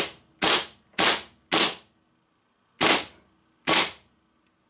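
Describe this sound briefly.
Umarex Legends P08 Luger gas-blowback BB pistol firing ten sharp shots, the toggle action cycling on each.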